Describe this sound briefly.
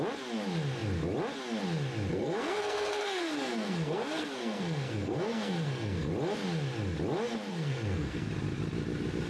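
A 2006–2007 Honda CBR1000RR's inline-four engine revved through a Dominator aftermarket exhaust while standing still.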